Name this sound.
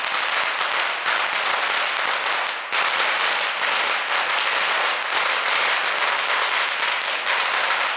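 firecrackers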